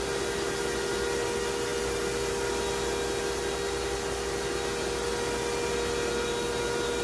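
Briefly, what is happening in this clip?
Machinery of a plastic pelletizing line, its blowers and motors, running steadily: a constant drone with several steady tones over an even hiss.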